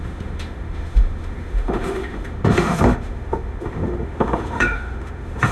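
Bowls and dishes knocking and clinking on a kitchen counter as they are set down and moved: several separate knocks, one with a brief ring about four and a half seconds in.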